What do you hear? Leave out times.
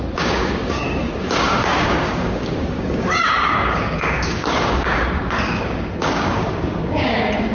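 Sharp taps and knocks at irregular intervals, about ten of them, echoing in a large hall, with people talking in the background.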